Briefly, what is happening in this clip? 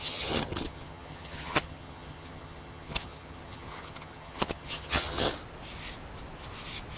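Scattered rustling and scraping of clothing and hands handling a phone and a small handheld device.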